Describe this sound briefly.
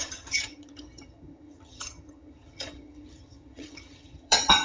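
Wire whisk stirring chocolate pastilles into hot ice-cream base in a stainless-steel saucepan. It starts with scattered light clinks.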